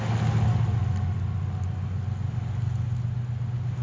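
Diesel locomotives of a four-unit BNSF lashup led by a GE Dash 9-44CW, working under power with a steady low engine drone carried across the river. It swells about half a second in and then holds.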